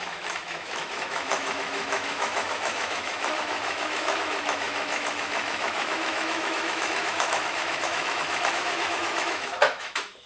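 Bernina Record 930 domestic sewing machine running steadily at speed, its needle stitching through fabric with a fast, even clicking over the motor hum. It ends about nine and a half seconds in with a sharp click, after which the machine falls quiet.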